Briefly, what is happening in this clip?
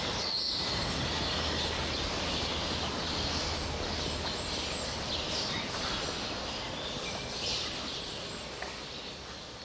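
Several wild birds singing and calling over a steady background hush.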